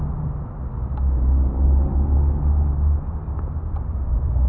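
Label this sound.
ambient noise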